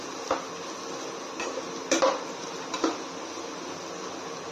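A metal spoon stirs and scrapes gram-flour dumplings frying in oil in a nonstick kadai, knocking against the pan several times, loudest a little over two seconds in, over a steady low hiss.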